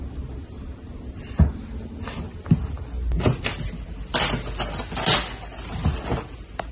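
Aluminium makeup case being handled and its metal clasp latch flipped open: a string of sharp clicks and clacks, the loudest about four and a half seconds in.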